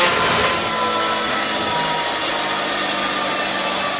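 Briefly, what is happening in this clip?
Supercharged BMW E46 330ci's 3.0-litre M54 inline-six making two full-throttle pulls on a chassis dyno.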